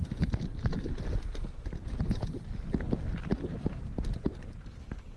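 Mountain bike ridden over a rough dirt and gravel trail: tyres on the gravel and an irregular rattling and knocking from the bike over the bumps, over a steady low rumble.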